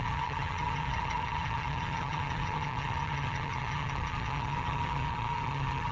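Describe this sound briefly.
Gyroplane engine and propeller running steadily, heard from on board with wind noise on the microphone.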